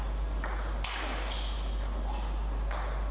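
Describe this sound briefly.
Table tennis rally.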